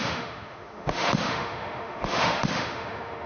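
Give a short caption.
A 200 gram, 20-shot consumer firework cake firing shot by shot: a steady run of sharp bangs from lifts and shell breaks, each trailing off in a fading hiss.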